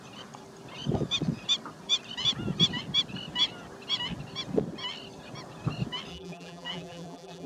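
A flock of greater flamingos calling: many short calls in a rapid, overlapping run, beginning about half a second in and thinning out toward the end.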